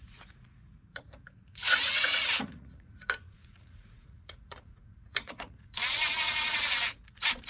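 DeWalt cordless driver whirring in two runs of about a second each, with two short trigger blips near the end and small clicks between, as it runs in the bolts of a lawn mower engine's valve cover.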